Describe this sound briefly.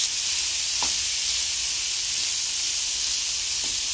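Pork pieces frying in hot oil in a nonstick pan: a steady high sizzle. A few light taps and scrapes of a wooden spatula stir them.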